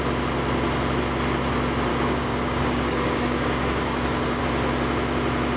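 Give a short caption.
Fire engine aerial platform truck's diesel engine running steadily with a constant hum, powering the raised boom's hydraulics.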